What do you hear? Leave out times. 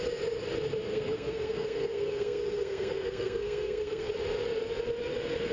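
Electric go-kart's motor whining as it drives, the pitch wavering up and down with speed.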